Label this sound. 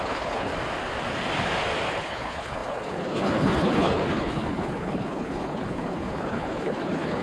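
ocean waves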